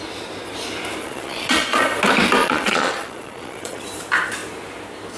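Stainless-steel Thermomix mixing bowl set back into the machine's base with a clatter of metal knocks, followed by a couple of lighter knocks as the spatula is put down and the lid handled.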